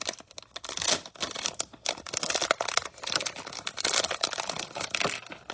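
Shiny plastic LEGO minifigure blind bag being crinkled and torn open by hand: an irregular run of crackles and rustles.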